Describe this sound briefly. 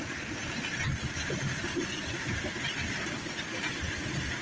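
Heavy diesel dump truck engines running steadily, with a few sharp knocks and clanks scattered through.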